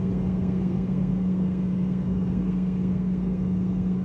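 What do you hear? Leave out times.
Boeing 717-200's rear-mounted Rolls-Royce BR715 turbofan heard from inside the cabin right beside the engine in flight: a steady, loud drone with a strong low hum over a rush of air, unchanging throughout.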